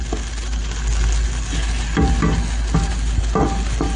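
Raw rice frying in oil in a nonstick pan, stirred with a wooden spoon: a steady sizzle, with the spoon knocking against the pan about five times in the second half. The rice is being sautéed with onion and green pepper before the liquid is added.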